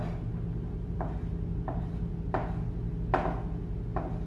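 Kitchen knife slicing roasted poblano peppers into strips on a plastic cutting board: six separate knife taps against the board, unevenly spaced, over a steady low hum.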